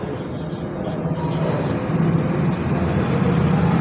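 A motor vehicle's engine running with a low rumble that grows steadily louder.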